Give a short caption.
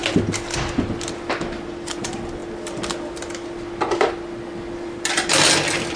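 Plastic model-kit sprues being handled.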